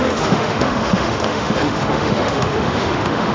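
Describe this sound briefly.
Street background noise with faint, irregular taps, typical of footsteps on pavement.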